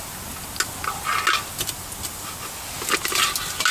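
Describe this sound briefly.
Irregular crackles, snaps and clicks from a small wood fire burning in a kettle-grill fire pit as it is being tended.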